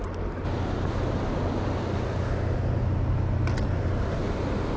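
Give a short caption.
Steady rush of water from a hydroelectric dam's outflow.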